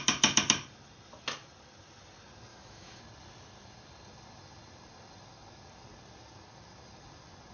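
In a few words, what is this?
spoon in can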